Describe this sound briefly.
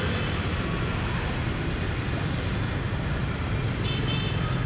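Steady street traffic dominated by passing motorbikes, a continuous engine and tyre rumble.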